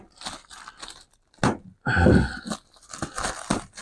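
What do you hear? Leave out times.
Plastic poly shipping mailer being torn open by hand, with sharp snaps of the plastic giving way among rustling.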